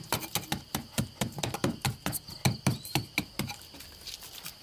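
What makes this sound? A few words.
digging tool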